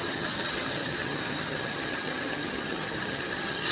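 Gas-cutting torches of a CNC profile cutting machine hissing steadily as they burn through steel plate, with a short sharper hiss about half a second in.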